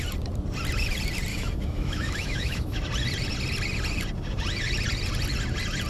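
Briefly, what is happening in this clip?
Baitcasting reel being cranked to bring in a small hooked fish, with rubbing and handling noise over a steady low rumble.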